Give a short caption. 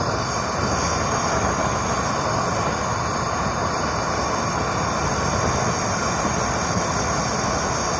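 Handheld gas torch burning steadily, its flame blowing into a small can-forge.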